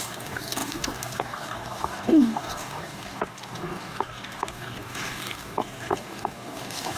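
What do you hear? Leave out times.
Water running from a sink faucet onto hair as it is rinsed under the tap, a steady splashing trickle.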